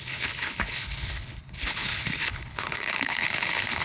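Microfiber towel rubbing over car paint, wiping off Plasti Dip overspray: a steady rubbing noise that gets louder about three seconds in.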